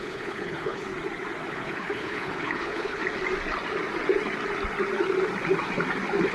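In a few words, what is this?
stream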